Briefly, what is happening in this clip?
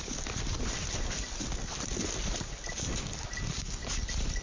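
Hurried footsteps in rubber boots through dry leaves, twigs and brush, full of crackling and snapping, with clothing and the camera rubbing and knocking.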